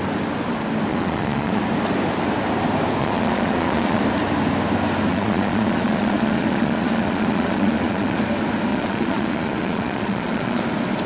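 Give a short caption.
Steady rushing outdoor noise of rain and city traffic.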